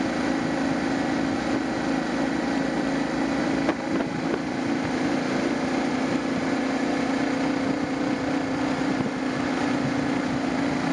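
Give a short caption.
Motorcycle engine running at a steady cruise, its pitch drifting slightly with the throttle.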